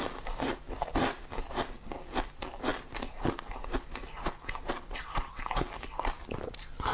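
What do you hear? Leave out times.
Frozen foam ice being bitten and chewed: a close, dense crackle of small crunches.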